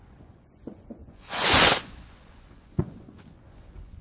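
Volador de Trueno firework rocket launching with a short, loud hissing whoosh about one and a half seconds in. A few faint pops come before it, and a single sharp crack follows about a second later.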